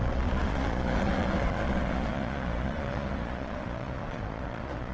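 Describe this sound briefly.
Road traffic on a town street: vehicles pass one after another, the noise swelling and fading several times.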